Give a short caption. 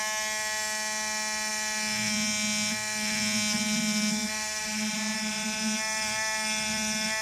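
Pneumatic air scribe (air pen) buzzing steadily as its stylus chips stone matrix off a small ammonite nodule, the buzz swelling and easing as the tip bears on the stone.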